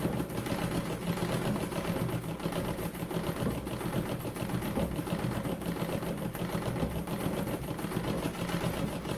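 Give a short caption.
Treadle sewing machine running steadily through free-motion embroidery: the needle stitches in a fast, even rhythm through fabric held in a hoop.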